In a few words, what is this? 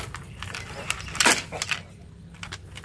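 rooster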